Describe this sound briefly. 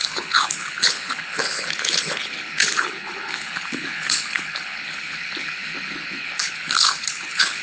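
Crispy deep-fried cicadas being bitten and chewed close to the microphone: irregular sharp crunches and crackles as the shells break.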